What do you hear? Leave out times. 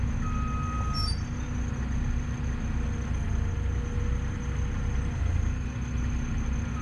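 Truck-mounted forklift's engine running with its reversing alarm beeping.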